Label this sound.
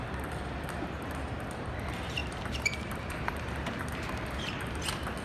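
table tennis ball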